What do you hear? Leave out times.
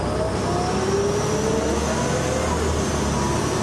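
Scania L94UB bus engine and ZF automatic gearbox heard from inside the bus.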